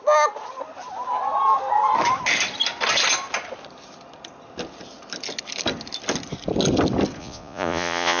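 Hens cluck briefly, then keys jangle and a key works the lock on a riveted aluminium door handle, with clicks and rattles. Near the end a loud rushing noise lasts over a second.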